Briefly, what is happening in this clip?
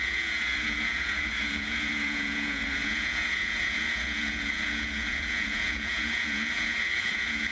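Onboard sound of a 500 cc kart cross racing flat out: the engine runs loud and hard.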